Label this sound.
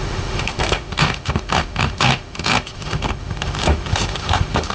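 plastic spoon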